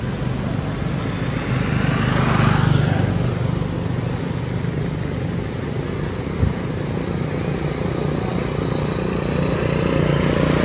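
Steady hum of a motor vehicle's engine, swelling twice as if passing, once about two to three seconds in and again near the end, with one short click about six and a half seconds in.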